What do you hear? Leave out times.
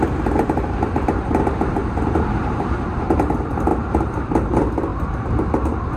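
Odakyu 1000 series electric train running, heard from inside the front car: a steady wheel-on-rail rumble with frequent short clicks and knocks from the track.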